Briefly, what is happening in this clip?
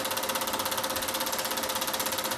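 Cine film projector running: a steady mechanical whir with one constant tone in it, unchanging throughout.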